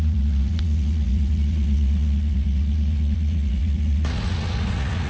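Cadillac CTS-V's supercharged V8 idling steadily. It is first heard from inside the cabin, then, after a sudden change about four seconds in, from the open engine bay.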